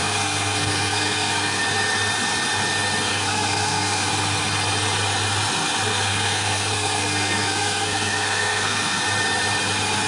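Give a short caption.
CNC router spindle running steadily while its cutter carves a foam cylinder turning on the rotary axis.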